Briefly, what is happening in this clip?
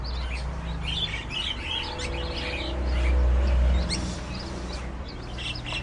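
Many small caged songbirds chirping and twittering together in a dense run of short, high calls.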